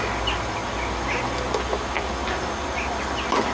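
Tennis ball being played: sharp pops of the ball off racket and court, a faint one about two seconds in and a loud pair close together near the end. Birds chirp faintly in the background.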